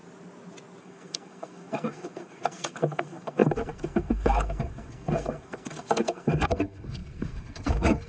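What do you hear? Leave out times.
Ratchet wrench clicking in irregular runs as a nut is tightened onto a mounting stud.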